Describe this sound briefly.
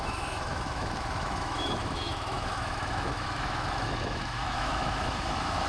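Royal Enfield Himalayan's single-cylinder engine running steadily while riding slowly through city traffic, picked up by a chest-mounted action camera's built-in microphone. A few short high beeps sound now and then over it.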